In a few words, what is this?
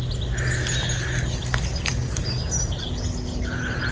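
birds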